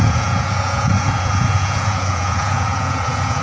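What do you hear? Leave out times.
Hydraulic crawler excavator's diesel engine running steadily as it digs and swings loads of soil into a dump truck.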